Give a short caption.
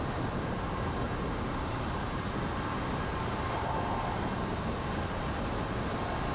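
Steady road noise of a car driving on a wet road in heavy rain: a continuous tyre-on-water hiss with a faint steady hum underneath.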